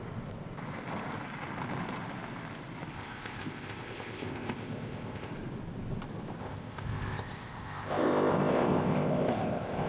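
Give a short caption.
Suzuki Jimny driving over gravel and dirt tracks: a steady rush of tyres crunching on loose stones.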